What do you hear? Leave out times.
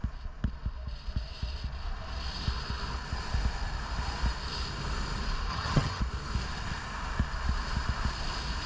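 Wind rushing over a ski-mounted or handheld camera's microphone at speed, a heavy low rumble, mixed with the hiss and scrape of skis carving on packed snow that swells and eases with the turns.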